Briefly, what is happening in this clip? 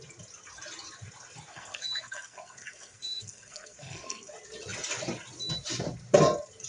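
Kitchen tap running into a sink while cookware is washed by hand, with frequent clatters and knocks of pots and utensils.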